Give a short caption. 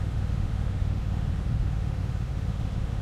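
Triumph Bonneville T120 parallel-twin motorcycle engine running under way, a steady low rumble.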